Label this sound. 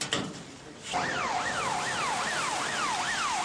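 police siren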